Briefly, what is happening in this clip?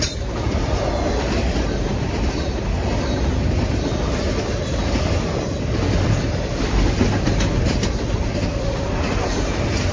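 Double-stack intermodal train's well cars rolling past close by: steel wheels on the rails give a steady low rumble with scattered sharp clicks.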